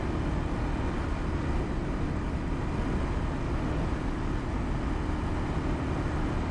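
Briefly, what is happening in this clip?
Royal Enfield Classic 350's single-cylinder engine running steadily at full throttle near its top speed, about 110 km/h, mixed with steady wind and road noise.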